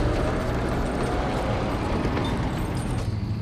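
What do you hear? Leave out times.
Tow truck engine running with a steady low hum.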